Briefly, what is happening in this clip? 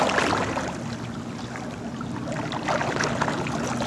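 Electric trolling motor on a kayak running with a low steady hum while the boat turns, with water splashing and trickling in two spells.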